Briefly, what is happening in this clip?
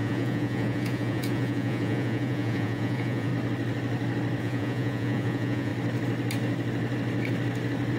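Steady low machine hum from an appliance or fan in the room, with a handful of faint, scattered clicks as a plastic suppressor is screwed onto an aluminium air-rifle barrel shroud.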